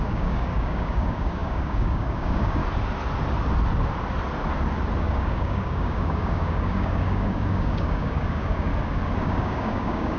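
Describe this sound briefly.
Steady vehicle noise, a continuous low rumble with a hiss over it and no clear events.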